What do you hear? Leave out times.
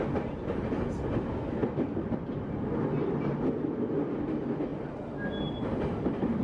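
JR E231 series 1000 suburban electric train running, heard from inside the car: a steady rumble of wheels on rails with occasional clicks.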